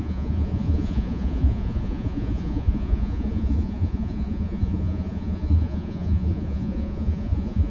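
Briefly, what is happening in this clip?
Inside a Scania OmniCity CN230UB city bus on the move: a loud, steady drone of the running bus, dominated by its engine cooling fan, which drowns out the engine itself.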